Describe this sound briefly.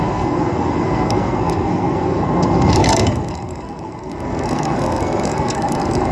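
Car cabin noise while driving: a steady low rumble of road and engine.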